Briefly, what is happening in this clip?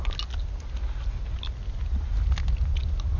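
Biting and chewing on the crisp skin of a spruce-smoked, maple-glazed lake trout, with a few sharp crunches now and then.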